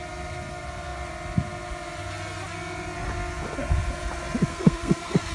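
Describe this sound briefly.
Small folding quadcopter drone hovering close by, its propellers giving a steady whine of several held tones.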